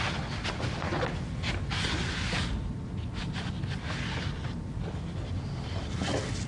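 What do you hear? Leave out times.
Sounds of things being handled in a room.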